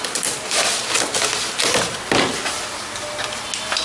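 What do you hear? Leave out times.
A blade slicing through a cardboard box, with scraping cuts and sharp clicks and snaps of the card.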